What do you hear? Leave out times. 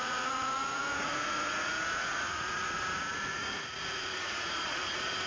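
Sportbike inline-four engine running at high revs, heard on board.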